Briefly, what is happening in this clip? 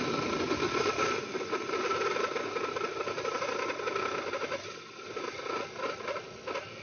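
DeWalt 18V XR brushless cordless drill driving a hole saw through plywood.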